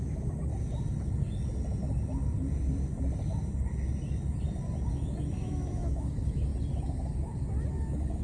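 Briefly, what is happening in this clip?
Outdoor ambience.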